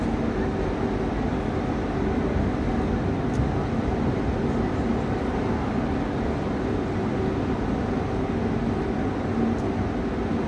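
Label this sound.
ambient noise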